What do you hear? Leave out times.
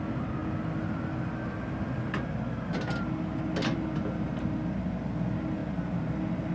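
Komatsu PC78MR-6 compact excavator's 3.26 L four-cylinder turbo diesel running steadily under hydraulic load as the boom, stick and bucket are worked, with a whine that glides up and down in pitch.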